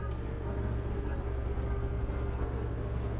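Street traffic with a nearby vehicle engine idling as a steady low hum, and faint voices of passers-by.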